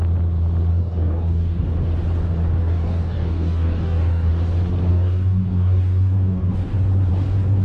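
15 hp Mercury outboard running at a steady pitch as the inflatable dinghy moves along, with wind buffeting the microphone and water rushing along the hull.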